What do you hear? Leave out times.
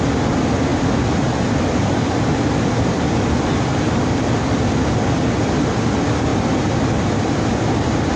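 Steady, even rushing of fast-flowing water, with no change throughout.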